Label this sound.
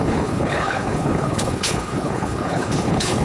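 wind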